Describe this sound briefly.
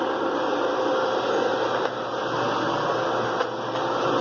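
Brush Pro 10-inch counter-rotating brush carpet machine running steadily: its electric motor hums with a faint steady tone while the brushes scrub through the carpet pile as it is pushed across the floor.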